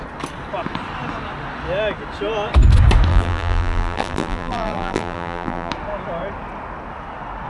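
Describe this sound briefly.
Tennis balls struck by rackets and bouncing on a hard court during doubles rallies.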